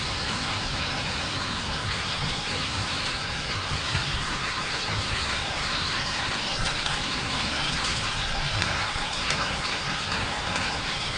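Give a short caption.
Battered chicken pieces deep-frying in a wok of hot oil: a dense, steady crackling sizzle over the low hum of a high-flame gas wok burner.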